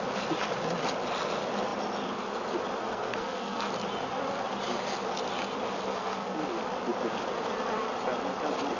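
Honeybees buzzing in a steady, unbroken drone around an opened hive, with a few faint ticks from the frames being handled.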